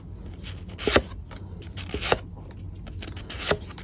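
Stacks of cardstock tags and small paper cards being handled and shuffled: a run of light paper rustles and flicks, with three louder snaps about a second in, a little after two seconds, and near the end.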